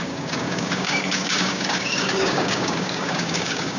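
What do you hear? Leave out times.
Excavator-mounted Lynx TC25RV demolition processor crushing a reinforced concrete wall: concrete cracking and crunching in the jaws, with scattered sharp knocks and heavier crunching spells, over a steady engine hum. A hydraulic breaker hammers in the background.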